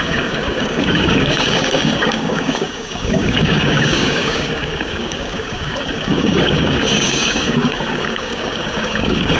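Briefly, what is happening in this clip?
Underwater ambience dominated by scuba regulator breathing.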